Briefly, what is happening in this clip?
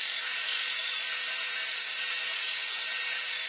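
Warco 4x36-inch belt sander running while the corner of a wooden panel is held against the moving belt and shaped to a radius: a steady high hiss of sanding with a faint motor hum.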